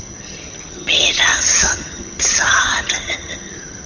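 An elderly woman speaking softly and breathily in Hindi into a microphone: two short phrases with sharp hissing consonants, about a second in and again around two and a half seconds in, with pauses around them.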